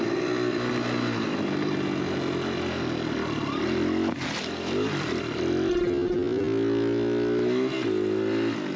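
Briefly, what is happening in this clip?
Dirt bike engine revving hard under the rider, its pitch climbing and dropping again and again as it pulls and is shifted.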